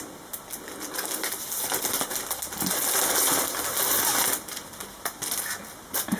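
Rustling and crinkling of packaging being handled, with scattered small clicks and taps. The rustling is louder in the middle.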